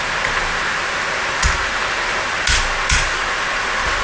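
A few isolated clicks of a computer keyboard or mouse being used: three short clicks, the last two close together, over faint room hiss.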